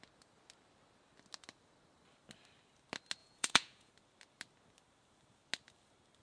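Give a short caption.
Wood campfire crackling, with sharp irregular pops and snaps.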